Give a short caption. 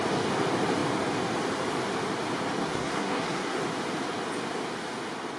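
Sea surf breaking over rocks and onto a sandy beach: a steady rush of waves that swells and eases slowly.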